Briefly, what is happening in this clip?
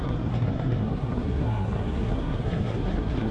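Steady wind rush on a bicycle-mounted camera's microphone while riding at about 22 to 31 mph, loudest in the low end.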